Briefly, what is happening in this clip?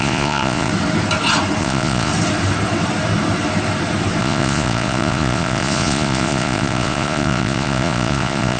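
Yellow noodles sizzling in a hot wok as they are stir-fried.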